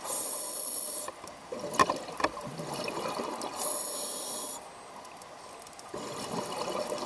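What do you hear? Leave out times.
Scuba diver breathing through a regulator underwater.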